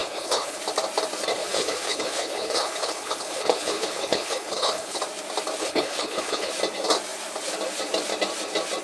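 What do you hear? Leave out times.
Egg fried rice with roast duck being stir-fried in a wok: a metal ladle scrapes and clatters against the wok in quick, continuous strokes as the rice sizzles.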